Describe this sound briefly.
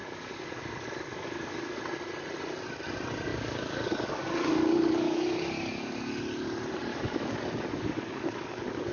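Motorcycle engine running while riding on a dirt road, getting slowly louder.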